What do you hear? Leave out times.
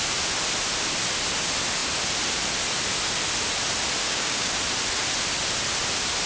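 Loud, steady static hiss, brightest in the high end, with nothing else over it. It cuts in abruptly after a brief dropout, in place of the soundtrack: an audio signal fault.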